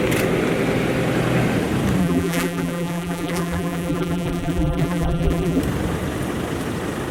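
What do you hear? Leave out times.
A vehicle's engine running at idle.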